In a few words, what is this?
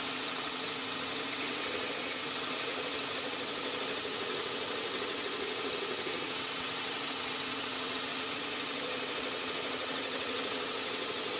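belt grinder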